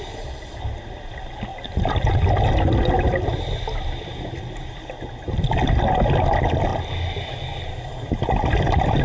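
Scuba regulator bubbling as the diver wearing the camera breathes out: three bubbling gushes a few seconds apart, with quieter inhale gaps between.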